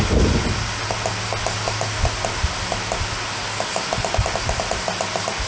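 Shiba Inu sniffing at its owner's side and lap: from about a second in, a quick, irregular run of short sniffs and nose clicks, a few a second, after a brief low rustle at the start.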